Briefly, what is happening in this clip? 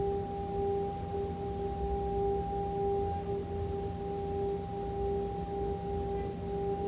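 Hand-held singing bowl being rimmed, giving a faint steady ringing tone with a fainter higher overtone above it; the main tone swells and fades in a slow, uneven pulse.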